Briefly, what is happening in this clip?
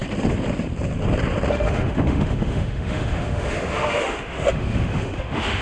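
Wind buffeting the microphone over the hiss and scrape of a rider sliding fast over snow, the noise swelling and easing in surges.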